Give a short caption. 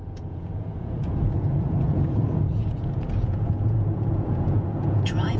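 Car being driven, heard from inside the cabin.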